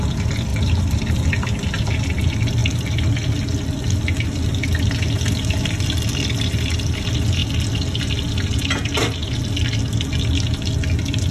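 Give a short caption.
Shami kababs shallow-frying in hot oil in a cast-iron skillet: a steady sizzle with fine crackling.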